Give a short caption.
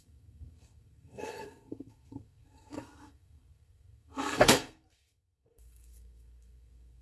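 A few clicks and knocks of kitchenware.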